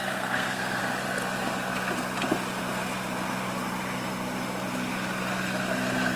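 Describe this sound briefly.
A motor running steadily.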